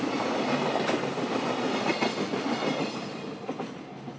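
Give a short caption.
Freight trains of container wagons, hauled by JR Freight EF210 electric locomotives, running over a level crossing.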